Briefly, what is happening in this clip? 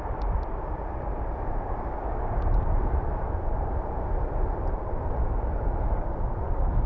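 Jet engine noise from a KLM Boeing 737 on the runway just after landing: a deep, steady rumble.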